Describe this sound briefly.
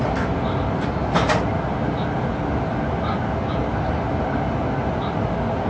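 Electric locomotive cab interior while the train runs.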